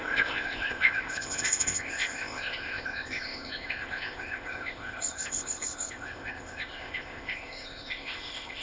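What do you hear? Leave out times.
A chorus of several wetland birds chirping and calling, with a busy run of short calls and several bursts of very high, rapid trills. A faint, steady low hum sits underneath.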